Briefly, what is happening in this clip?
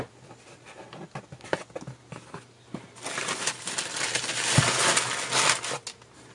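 Tissue paper crinkling and rustling as hands unfold it inside a cardboard shoebox. A few scattered light clicks and taps come first.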